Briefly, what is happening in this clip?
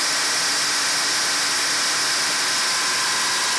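Twin Detroit Diesel 6-71 two-stroke inline-six diesels, coupled through a common gearbox to a generator, running together loud and steady. The engine note holds even with no hunting: the two governors are not fighting each other.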